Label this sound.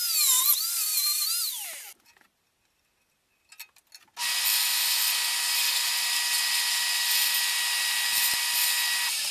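angle grinder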